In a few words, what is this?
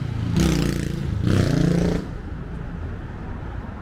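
street traffic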